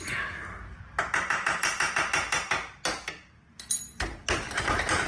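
Hand ratchet wrench clicking rapidly as a bolt is backed out of a golf-cart frame, in two runs with a short pause between them.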